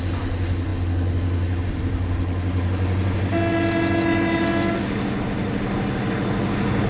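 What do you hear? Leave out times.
Medway freight diesel locomotive approaching, its engine drone growing steadily louder.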